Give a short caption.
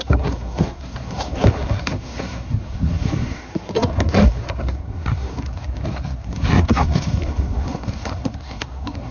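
Handling noise of a fabric-and-rubber cargo liner panel being pushed and fitted against carpeted trunk side trim: irregular scraping and rustling with scattered knocks.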